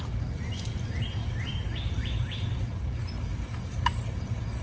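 A bird calling a quick run of about six short rising chirps in the first half, over a steady low rumble; a single faint click comes near the end.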